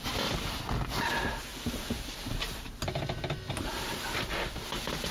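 Electric headrest height-adjustment motor of a Mercedes-Benz W202 running in short stop-start spells, driving the headrest's rack through its gear with irregular clicking and rattling. It sounds a little bit noisy.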